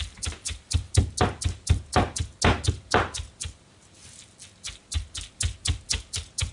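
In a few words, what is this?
cleaver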